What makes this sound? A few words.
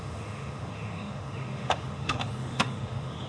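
background hum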